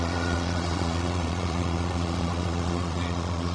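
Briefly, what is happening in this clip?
Mahindra tracked combine harvester running under load: a steady, loud engine drone with a faint whine on top.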